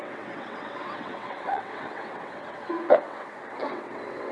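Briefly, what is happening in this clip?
Electric motors of RC motorcycles whining faintly, their pitch rising and falling as the bikes accelerate and brake around the track.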